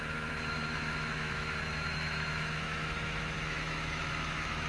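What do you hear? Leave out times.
Paramotor engine and propeller running steadily close to the microphone.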